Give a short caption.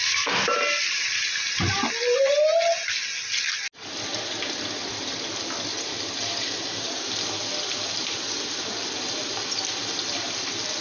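Sliced onions frying in hot oil in a metal pot, sizzling, with a spoon knocking and scraping against the pot now and then.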